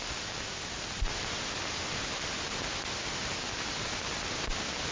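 Steady hiss of an old film soundtrack, broken by a few short sharp clicks: one about a second in, a faint one near three seconds, and a louder pair near the end.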